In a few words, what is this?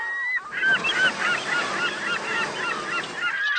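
birds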